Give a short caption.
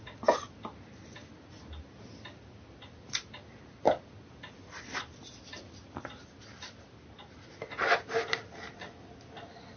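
Metal putty knife spreading and scraping filler paste over a wooden cabinet top.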